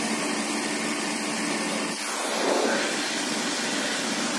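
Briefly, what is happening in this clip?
Pressure washer running: the water jet hisses steadily over the even hum of the machine's motor and pump.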